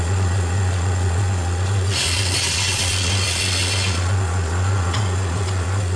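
Juki industrial sewing machine runs a short burst of stitching, about two seconds long, starting a little under two and a half seconds in, over a steady low hum. A single sharp click follows about a second after it stops.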